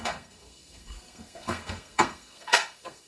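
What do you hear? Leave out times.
A metal spoon clinking and scraping against a tin can and a glass bowl as thick condensed soup is scooped out.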